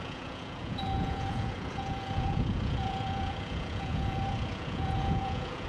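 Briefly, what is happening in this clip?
A fire engine's diesel engine running as it manoeuvres.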